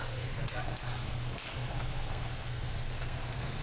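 Vegetables and onion sizzling on a hot teppanyaki griddle over a steady low hum, with a few sharp clicks about a second in and again half a second later.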